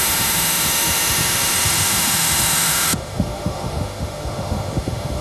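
Bench grinder turning a polishing wheel with a steel cleaver blade pressed against it: a loud, steady hissing whir. Just under three seconds in it drops suddenly to the quieter hum of the running grinder, with irregular low bumps.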